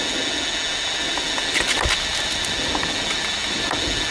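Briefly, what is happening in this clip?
A dog whistle blown to a working springer spaniel: two brief high pips.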